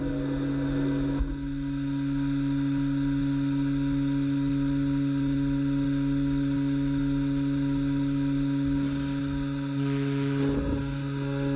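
Komo CNC router spindle motor running at a steady speed, a constant hum with a whine above it, having reached speed right at the start. A couple of short, rougher passages come in after the middle.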